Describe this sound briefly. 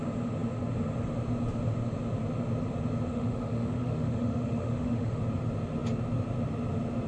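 Bench lampworking torch burning steadily, a constant rushing roar with a low hum under it, while a glass gather is heated in its flame.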